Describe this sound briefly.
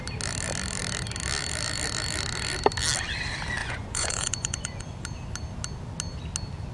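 Water splashing and sloshing in shallow weedy water as a hooked bass is reeled in to the bank.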